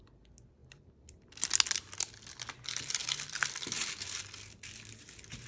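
Clear plastic film over a diamond painting canvas crinkling and crackling as it is handled. The film starts about one and a half seconds in, after a few light clicks, and goes on steadily.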